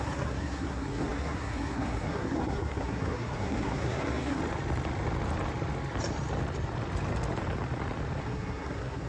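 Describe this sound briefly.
A vehicle driving steadily along a gravel road: a continuous engine drone mixed with the rumble of tyres on the gravel.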